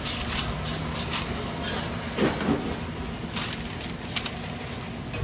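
Paper burger wrapper crinkling and rustling as it is handled, while a burger is slid into it on a metal spatula, with a couple of sharper knocks about halfway through.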